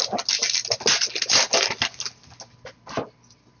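Trading card packs and cards being handled: about two seconds of dense crinkling and rustling, then a few scattered clicks and rustles near the end.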